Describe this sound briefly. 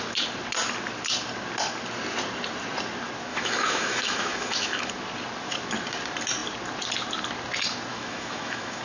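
A person chewing mozzarella curds and tomato up close to the microphone, with many small wet mouth clicks and smacks throughout.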